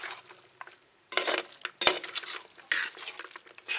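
Metal spatula stirring thick beef pickle in a large metal pot: wet scraping strokes against the pot about once a second, with one sharp clink of metal on metal about halfway through.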